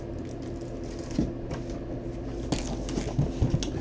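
Light knocks and clicks of cardboard boxes being handled and set down: one sharp tap about one and a half seconds in, then a cluster of small knocks near the end, over a steady low hum.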